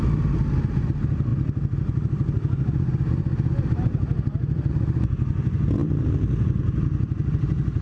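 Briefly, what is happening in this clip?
Motorcycle engine heard from the rider's own sport bike.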